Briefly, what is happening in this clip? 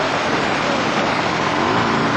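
Trial motorcycle engine revving up and down as the bike climbs through a rocky stream, over the steady rush of running water.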